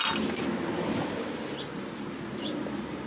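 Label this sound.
hand tools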